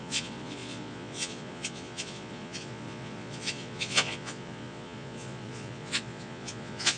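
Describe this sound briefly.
Scissors cutting through a thin plastic sheet of polarizing film: a string of sharp, irregular snips and clicks.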